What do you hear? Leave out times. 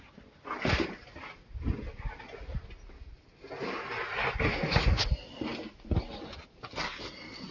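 A person grunting and breathing hard with effort while squeezing through a tight gap between boulders, mixed with scrapes and knocks against the rock and rubbing of the handheld phone.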